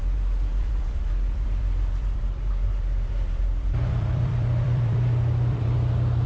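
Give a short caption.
Volvo Penta D6 380 diesel sterndrive engine of a Marex 310 motor boat running steadily under way, heard from inside the cabin.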